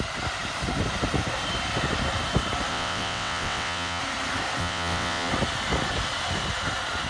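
JR E231 series electric commuter train passing close by at speed, its wheels knocking irregularly over the rail joints at the level crossing, with one sharp knock a little under two and a half seconds in. The crossing's warning bell rings steadily behind it.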